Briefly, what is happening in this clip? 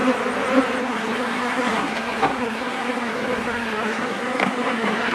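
Steady buzzing hum of many African honeybees around an opened hive, with a few faint soft ticks.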